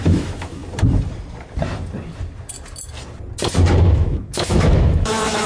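A few sharp knocks as a window frame is fitted and nailed, then a cordless drill's motor whirring steadily near the end as it drives a screw into a metal hinge.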